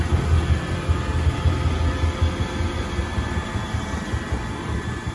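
iRobot Roomba 960 robot vacuum running across a hardwood floor: a steady whirring hiss over an uneven low rumble.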